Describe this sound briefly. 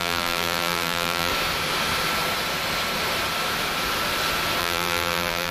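Dyson V12s Detect Slim Submarine cordless stick vacuum running: a steady rush of air with a high whine from the motor.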